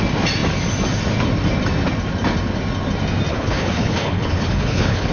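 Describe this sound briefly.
Freight cars of a New England Central Railroad train rolling steadily past, a constant rumble with steel wheels clattering over the rail joints.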